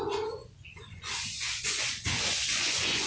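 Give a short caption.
Mother cat and kittens calling while they play-fight.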